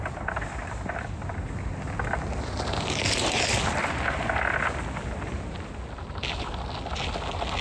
Sound effects > Vehicles
Bicycles pass 2 HZA
iPhone 16 stereo recording of a bicycle passing.
pedaling, bike, bicycle, cycle